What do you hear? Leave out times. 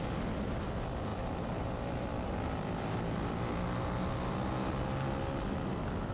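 Onboard sound of a winged dirt kart's engine at racing speed, its pitch climbing on the straights and falling away into the turns, again and again.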